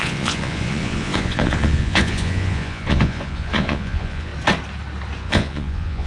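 Scattered sharp plastic clicks and knocks as a fog light is pushed and secured into a BMW E36's front bumper by hand, over a steady low hum.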